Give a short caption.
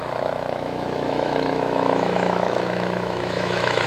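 Helicopter rotor and engine running steadily.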